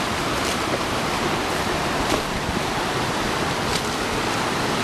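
Fast mountain creek rushing over rocks in shallow rapids: a loud, steady rush of water.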